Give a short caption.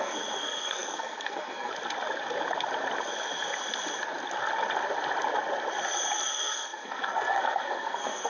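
Scuba divers' regulator breathing heard underwater: steady gurgling exhaust bubbles.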